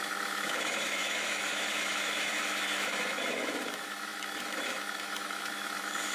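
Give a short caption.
Metal lathe running under a facing cut on a home-cast aluminium bar: a steady motor and gear whine, with the hiss of the tool cutting swelling and easing several times. It is cutting cleanly.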